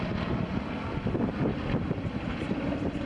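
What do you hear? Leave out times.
Piston engines of a formation of four propeller aircraft flying over, a steady droning hum.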